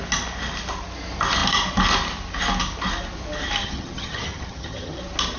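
Metal ceiling fan down rod being screwed by hand into the threaded coupling on top of the fan motor housing: irregular metallic clicks and short scrapes as the threads turn.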